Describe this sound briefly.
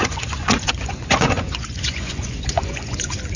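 Water sloshing and trickling in the flooded compartment of a small wooden boat holding live prawns.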